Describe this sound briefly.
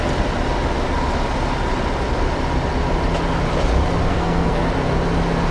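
Vehicle noise.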